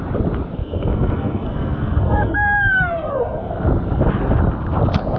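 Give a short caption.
Whitewater rapids rushing and splashing around a whitewater kayak close to the microphone, with waves crashing over the bow and wind buffeting the mic.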